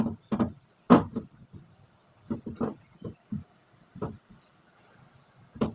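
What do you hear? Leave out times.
Irregular knocks and clicks of hands working at a kitchen range hood, twisting and tugging at a part that will not come loose.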